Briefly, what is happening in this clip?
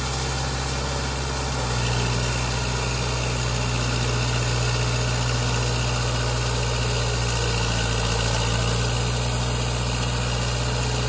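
Kubota MU4501 tractor's four-cylinder diesel engine running steadily under load while it pulls a rotavator through a flooded paddy, puddling the soil.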